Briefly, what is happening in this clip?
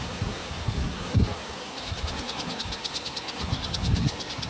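Insects chirring in a fast, evenly pulsed high trill that drops out briefly a couple of times, over irregular low rumbles and a few sharp clicks.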